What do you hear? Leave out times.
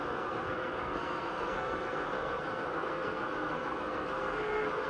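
Diesel engines of a dump truck and a skid-steer loader running steadily with a constant hum.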